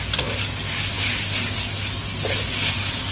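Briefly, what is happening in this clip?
Sliced pork belly sizzling in a wok as it is stir-fried, with a metal spatula scraping and clicking against the pan many times at an irregular pace.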